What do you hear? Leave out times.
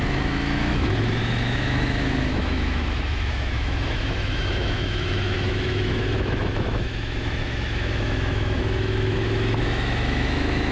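Motorcycle engine running steadily at low road speed, the revs rising and falling several times with the throttle.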